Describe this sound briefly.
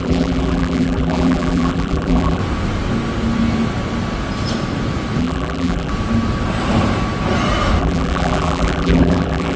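Industrial robot arms on a car-body welding line moving, their servo motors whining in steady on-and-off tones over a loud mechanical hum.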